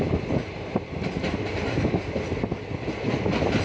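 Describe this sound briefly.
Passenger express train running at speed, heard from on board a coach: a steady rumble with irregular clattering of the wheels over the rails.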